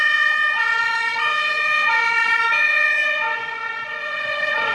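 German two-tone fire engine siren (Martinshorn) on an LF20, alternating between a high and a low tone about every two-thirds of a second. It dips briefly in level about four seconds in, then comes back up.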